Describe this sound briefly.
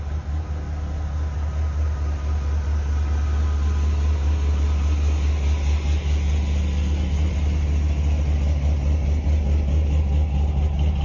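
Whipple-supercharged C5 Corvette Z06's LS6 V8 idling steadily.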